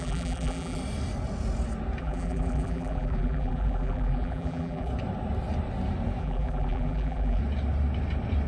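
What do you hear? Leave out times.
Heavy diesel dump trucks running with a steady low rumble that swells and eases.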